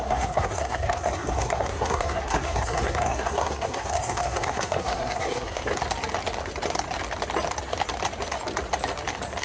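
Horses' hooves clip-clopping on the road as horse teams pull spoke-wheeled field guns past, with a steady low rumble of the rolling gun-carriage wheels and a busy run of sharp knocks and clinks. Crowd voices murmur underneath.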